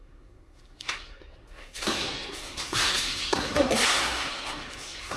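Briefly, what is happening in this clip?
Tennis play on a clay court: a few sharp ball strikes or bounces.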